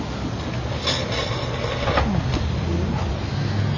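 Outdoor street ambience: a steady low rumble, like an engine or traffic, with a brief rushing hiss about a second in.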